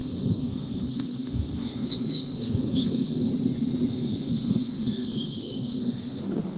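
Outdoor ambience of wild birds calling, a few short chirps and thin falling whistles, over a steady high hiss and a low rumble.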